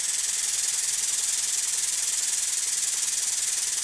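Air-over-hydraulic long ram's air pump running with a steady, loud hiss of air, driving the ram up to raise the shop crane's boom.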